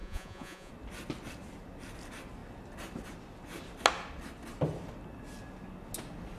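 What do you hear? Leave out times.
Drawing paper rustling and rubbing as it is handled and laid out on a drawing table for a new comic page, with a few sharp knocks and clatters.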